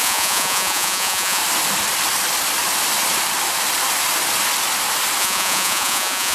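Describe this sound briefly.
Ornamental fountain running: tall water jets and a row of fan-jet nozzles spraying bell-shaped sheets of water that splash into the basin, a steady rushing hiss.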